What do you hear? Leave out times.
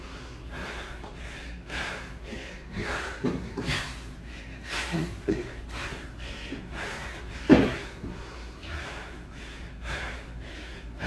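A man breathing hard and blowing out forceful exhales while doing burpees over a barbell, with thuds of his body dropping to and landing on the rubber floor mat.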